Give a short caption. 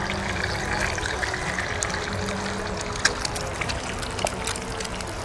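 Eggs frying in hot oil and butter in a cast iron skillet: a steady sizzle with a few sharp pops.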